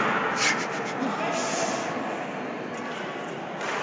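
Badminton rally in a large echoing gym hall: a couple of sharp racket hits on the shuttlecock, about half a second in and again near the end, over a background of voices and room noise. A short high scuffing hiss comes between them.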